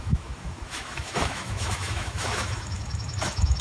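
Hiking clothes and gloved hands being handled: soft fabric rustling, with a single dull thump just after the start. A faint, rapid, high-pitched ticking comes in during the second half.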